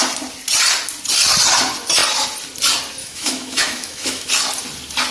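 Metal spatula scraping and stirring through a coarse ghee-roasted wheat flour and edible-gum mixture in a steel kadai, in repeated strokes about twice a second, louder in the first two seconds.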